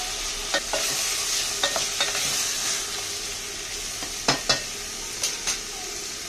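Mutton pieces and bones sizzling in hot oil in a pressure cooker, stirred with a wooden spatula that knocks against the pot several times, in pairs.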